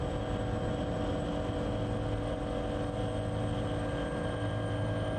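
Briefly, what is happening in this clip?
Helicopter running on the ground, heard from inside the cabin.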